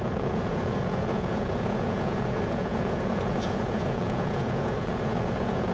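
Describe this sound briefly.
Steady, loud cabin noise of an Airbus A330-300 in flight, heard from a window seat next to its Pratt & Whitney PW4000-series turbofan: the engine's drone and the rush of air, with a thin steady whine on top.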